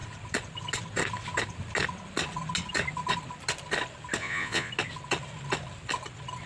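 A hoe chopping into soil: quick, sharp strikes, about two or three a second.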